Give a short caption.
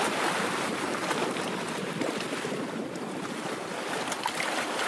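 Sea water washing and splashing over flat shore rocks.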